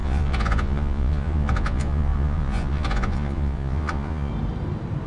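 1935 Harley-Davidson VLD's flathead V-twin kicked over with the ignition off and the throttle wide open, priming the cylinders with fuel before a start. Four short clusters of metallic clicks come about a second apart over a steady low rumble.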